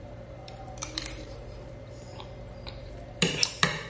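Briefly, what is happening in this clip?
Mukbang eating sounds: chewing of siomay and a metal spoon clicking against a ceramic plate. Scattered small clicks.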